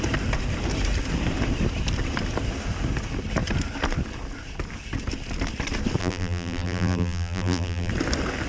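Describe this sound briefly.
Wind buffeting the camera microphone over the rumble of mountain bike tyres rolling fast down a dirt trail, with scattered knocks and rattles as the bike hits bumps.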